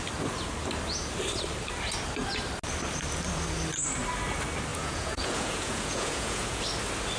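Birds chirping in short scattered calls over steady outdoor background noise, with occasional light clinks and scrapes of metal spoons against ceramic soup bowls.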